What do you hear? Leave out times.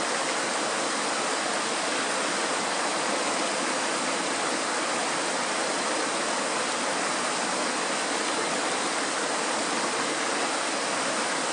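Shallow, rocky mountain stream rushing and splashing over stones and small rapids: a steady, even water noise.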